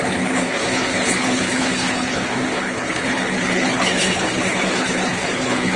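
Steady mechanical hum holding a constant low pitch over an even background hiss.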